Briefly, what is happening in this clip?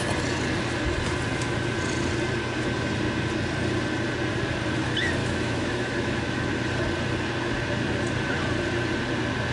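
A steady machine hum made of several fixed tones.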